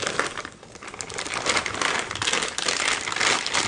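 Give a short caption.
Plastic bag of brownie mix crinkling as it is squeezed and shaken to empty the powder into a metal mixing bowl.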